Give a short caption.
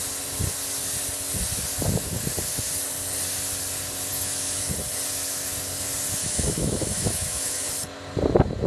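Air spray gun spraying a coating onto ceramic tile.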